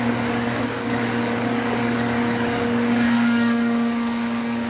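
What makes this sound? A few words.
spindle moulder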